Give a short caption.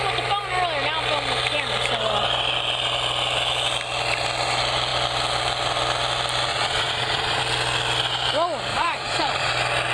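Tractor engine running steadily while pulling a disc harrow, a constant low hum, with brief indistinct voice sounds over it.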